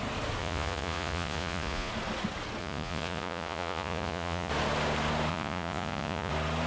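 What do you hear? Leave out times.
Off-road 4x4's engine revving up and down while driving over rough, muddy ground.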